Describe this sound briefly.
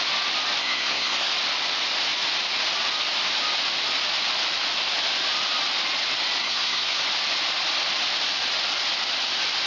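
Waterfalls cascading down a rock face onto the stony track bed, a steady, unbroken rush of falling water.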